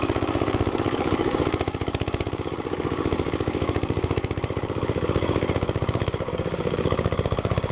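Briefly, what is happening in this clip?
Two-wheel walking tractor's single-cylinder diesel engine running steadily with a rapid, even chugging while its cage wheels churn through paddy-field mud.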